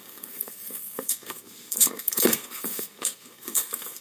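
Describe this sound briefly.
Seal stickers being picked at and peeled off a cardboard box, with a pen tip among the fingers.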